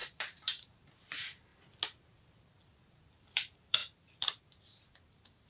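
Green adhesive insulating cardboard being handled: its paper backing peeled away and the sheet pressed and smoothed onto the tops of 18650 lithium-ion cells, giving a scattered series of short crackles and clicks.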